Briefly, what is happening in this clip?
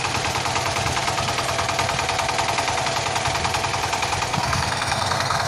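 Small DC motor of a homemade toy tractor running steadily with a fast, even buzz.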